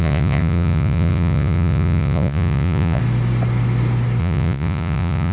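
Steady low machine hum, as of shop equipment running, that stops right at the end.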